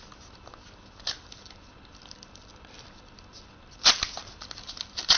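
Foil wrapper of a Panini Titanium hockey card pack torn open with one sharp rip a little over three and a half seconds in, followed by a few crinkles and clicks of the foil. Before that, only faint handling clicks.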